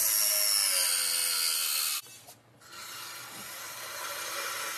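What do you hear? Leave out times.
Battery-powered pipe press tool running as it crimps a press fitting onto copper pipe, its motor pitch falling as the jaws close.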